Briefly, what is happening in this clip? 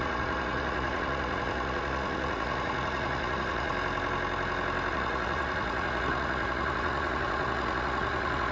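David Brown 990 tractor engine running at a steady speed.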